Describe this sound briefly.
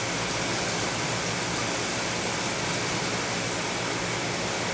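Steady, even rushing hiss of aquarium water circulation, unchanging throughout.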